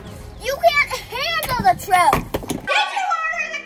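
Children's voices speaking loudly and excitedly, over a low background rumble that stops abruptly about three seconds in.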